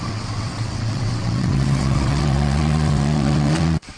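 A passing car's engine growing steadily louder as it comes closer and accelerates, its low hum rising slightly in pitch. It stops abruptly at the end.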